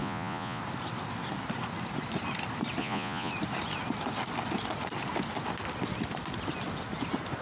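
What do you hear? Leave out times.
A horse trotting on sandy arena footing.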